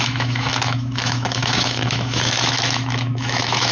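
Plastic bag crinkling and rustling in irregular bursts as hands work at a vacuum-sealed bead bag, trying to get it open.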